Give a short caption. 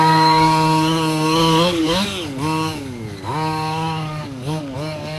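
Losi 5ive-T's 26cc two-stroke gas engine being driven hard: it holds a steady high pitch at full throttle.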